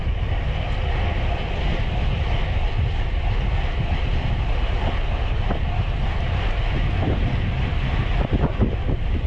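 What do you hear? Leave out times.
Wind rushing over the microphone of a racing cyclist's camera, mixed with steady road and drivetrain noise and scattered small knocks.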